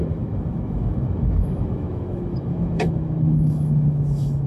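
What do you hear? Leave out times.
Mercedes-Benz C63 AMG's 6.2-litre naturally aspirated V8 heard from inside the cabin.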